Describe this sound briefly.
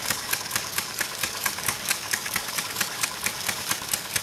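Restored International Harvester 1 1/2 hp Model M single-cylinder stationary engine running unloaded.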